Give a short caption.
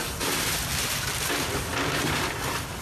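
Cardboard box flaps being pulled open and plastic-bagged parts rustling as they are handled inside the box: a string of short, irregular scrapes and crinkles.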